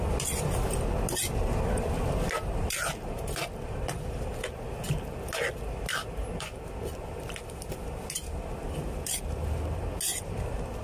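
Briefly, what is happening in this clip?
Metal ladle clinking and scraping against a metal wok while stirring chunks of squash in soy sauce and water.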